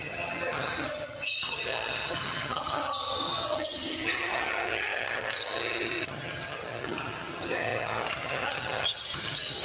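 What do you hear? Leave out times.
Basketball dribbled on a hardwood gym floor amid players' voices and calls, with the echo of a large gymnasium.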